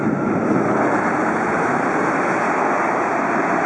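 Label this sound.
jet airliner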